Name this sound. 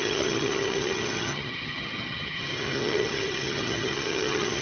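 wood lathe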